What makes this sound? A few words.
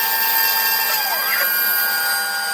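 CNC router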